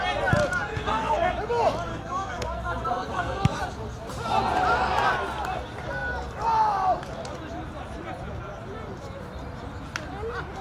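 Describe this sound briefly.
Players shouting during an amateur football match on artificial turf, over a steady outdoor rumble, with a few sharp thuds of the ball being kicked.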